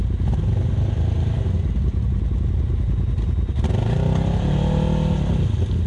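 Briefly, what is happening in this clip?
Side-by-side UTV engines running steadily.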